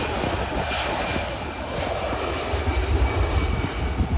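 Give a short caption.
Jet airliner's engines spooling up, typical of power being set for takeoff.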